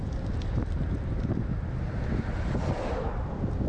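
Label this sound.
wind noise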